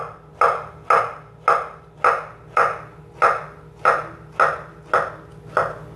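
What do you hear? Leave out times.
Cleaver chopping tempeh on a wooden cutting board.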